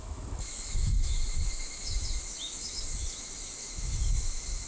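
Outdoor evening ambience: insects trilling steadily, with birds chirping now and then. Wind rumbles on the microphone in gusts, loudest about a second in and again near the end.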